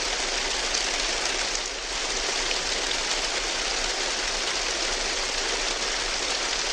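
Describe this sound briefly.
Steady rain falling on a corrugated tin roof, a dense even patter with a few brief dips in loudness.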